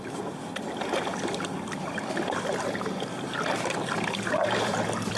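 Water splashing and trickling around a kayak on open water, with a few sharper splashes.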